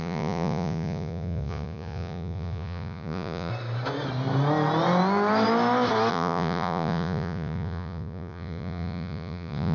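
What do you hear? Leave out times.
Rally car engines revving hard past the spectators, one car after another: the pitch climbs through each gear and drops sharply at every shift or lift.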